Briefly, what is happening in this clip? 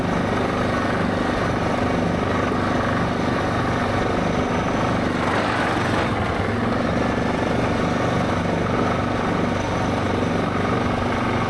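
ATV engine running at a steady cruising speed under way.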